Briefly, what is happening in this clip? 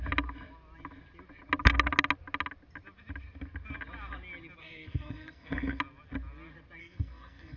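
Indoor futsal play heard from a camera worn by a player on the court: irregular sharp knocks of the ball being kicked and of footfalls and jolts on the camera, loudest in a few clusters, over a low steady background and players' calls.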